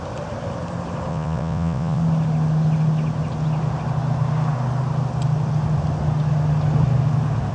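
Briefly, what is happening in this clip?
Wind on the microphone over road traffic.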